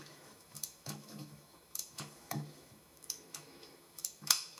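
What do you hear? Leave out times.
Hot glue gun being squeezed with its nozzle inside a tin can: faint, irregular light clicks and taps.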